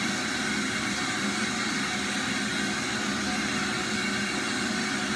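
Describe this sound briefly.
Wet/dry shop vacuum running steadily, its wand drawn along the tile joints to suck up loosened grout.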